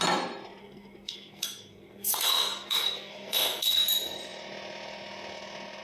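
Glass beer bottle clinked in a 'cheers' toast: a run of sharp knocks and clinks, the later ones leaving a high glassy ringing note that fades away.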